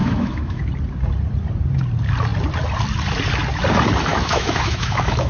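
Water sloshing and splashing as a person wades through shallow water, louder for a couple of seconds just past the middle.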